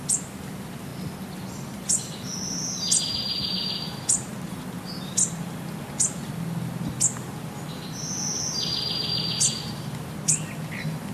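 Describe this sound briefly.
Small birds chirping.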